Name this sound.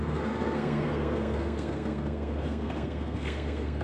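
train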